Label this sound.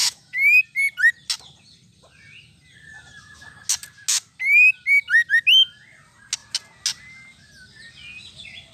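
shama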